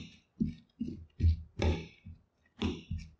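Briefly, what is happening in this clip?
Metal fork tapping and scraping against a plate while mixing rolled oats with raw egg: a run of irregular clicks with soft thuds, in short clusters with brief pauses.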